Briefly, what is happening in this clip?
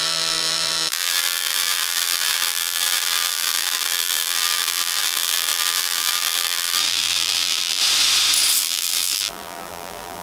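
Makita cordless drill running at a steady speed, turning the rotary welding table, with a constant whirring hum.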